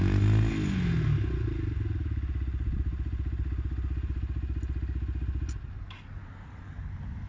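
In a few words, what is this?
motorcycle engine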